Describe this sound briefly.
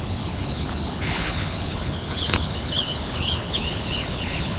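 Birds chirping and warbling in many short, quick calls over a steady background hiss.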